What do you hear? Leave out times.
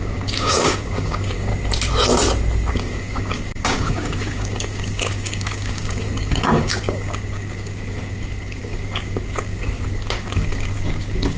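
Close-miked eating sounds of butter chicken and naan eaten by hand: chewing and biting.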